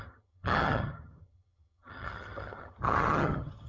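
A man breathing heavily close to the microphone while recovering from a motorcycle crash: slow breaths, a quieter inhale followed by a louder exhale, twice over.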